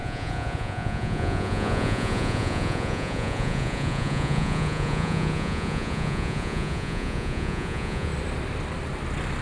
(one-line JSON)
{"title": "東港陸橋, Yilan City - Railroad crossing", "date": "2014-07-05 10:08:00", "description": "in the Railroad crossing, Traffic Sound, Hot weather, Traveling by train\nSony PCM D50+ Soundman OKM II", "latitude": "24.76", "longitude": "121.76", "altitude": "12", "timezone": "Asia/Taipei"}